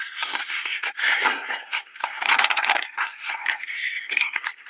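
Rustling and scraping of a phone's cardboard box and paper inserts being handled, with small taps and clicks, loudest about two and a half seconds in.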